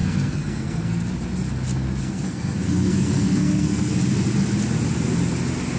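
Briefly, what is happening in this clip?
Traffic on a street.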